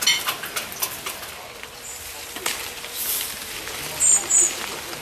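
Outdoor garden ambience with a few sharp clicks and rustles, in step with plants being handled, and a small bird giving two short high chirps near the end.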